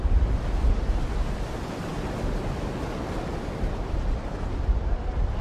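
Surf washing on a beach, an even rush of water noise, with heavy wind buffeting the microphone as a constant low rumble.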